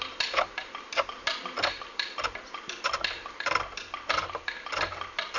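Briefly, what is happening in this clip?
A woodturning gouge cutting into wood spinning on a lathe.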